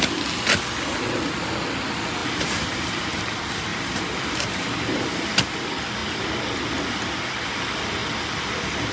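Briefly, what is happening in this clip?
Steady outdoor background noise, a constant hiss and rumble, with a few faint clicks.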